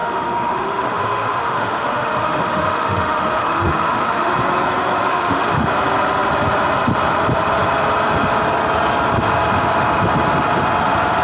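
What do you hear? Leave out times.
Sur-Ron X electric dirt bike on the move: its motor whine rises slowly in pitch and grows louder as the bike gathers speed, over drive-chain noise that the rider thinks sounds a bit rough.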